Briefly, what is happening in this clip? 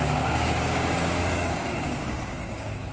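Mack LEU refuse truck with a Labrie Expert 2000 side-loader body.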